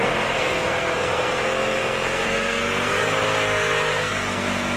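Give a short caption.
Race superbike's four-cylinder engine revved up from idle and held at a steady raised rpm for a scrutineering exhaust noise test.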